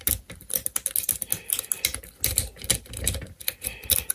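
A city rake lock pick raked quickly in and out of a trailer hitch lock under tension, giving a fast, irregular run of small metallic clicks and scrapes.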